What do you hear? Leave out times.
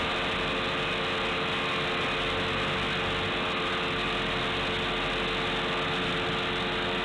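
Tractor-driven mobile maize-grinding mill running at full work alongside tractor engines: a loud, unbroken machine noise holding several constant pitches, with the low engine rumble swelling and fading as the loader moves.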